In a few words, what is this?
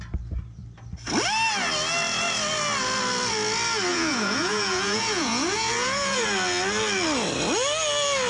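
air tool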